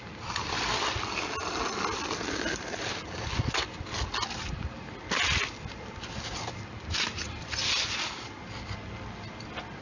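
Asphalt ridge cap shingles being handled and set in place on a roof: rustling, scraping noise and a few sharp knocks, the loudest about five seconds in.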